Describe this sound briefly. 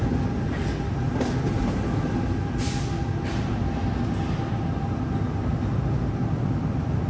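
Passenger train running on the track: a loud, steady rumble with scattered clicks and rattles from the wheels.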